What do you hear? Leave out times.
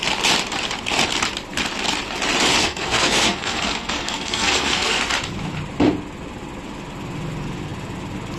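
Brown paper mailer bag crinkling and tearing as it is opened by hand.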